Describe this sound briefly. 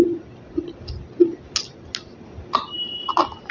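Close-up eating of a water-soaked white chalky stone: irregular sharp crunching clicks as it is bitten, with soft chewing and lip sounds in between.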